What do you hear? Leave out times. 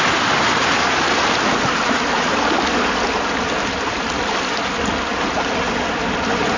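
Ocean waves.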